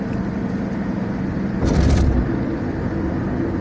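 Steady road and engine noise heard from inside a moving vehicle at highway speed, with a brief louder rush of noise about two seconds in.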